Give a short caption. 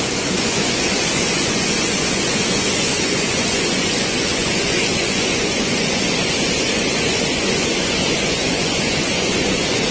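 Muddy floodwater rushing past in a fast torrent, a loud, steady noise without a break.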